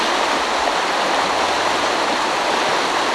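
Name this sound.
stream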